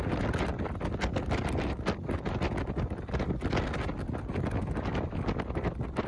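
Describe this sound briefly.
Heavy wind buffeting on the microphone of a camera riding on a moving vehicle's roof, over a steady rumble of road and engine noise.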